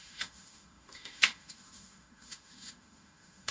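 Paper flashcards being handled: a few faint, separate clicks and light rustles about a second apart, one sharper snap about one and a half seconds in.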